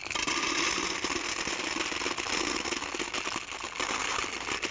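Lumps of calcium oxide (quicklime) pouring from a plastic bottle into a metal pan: a continuous rattle of many small pieces clicking onto the metal, starting about a third of a second in and easing off near the end.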